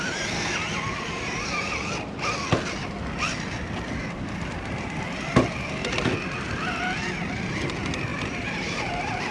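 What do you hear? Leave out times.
Vanquish VS4-10 Phoenix 1/10-scale RC rock crawler on rock: its Tekin Roc412 motor and geared drivetrain whine, the pitch wavering as the throttle changes.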